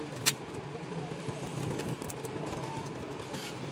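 A steady low background hum, with a single sharp click about half a second in and a few fainter clicks later.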